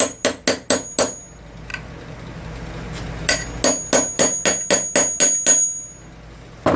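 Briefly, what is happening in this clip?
Rapid light hammer taps on a metal punch set against a spark plug clamped in a steel bench vise.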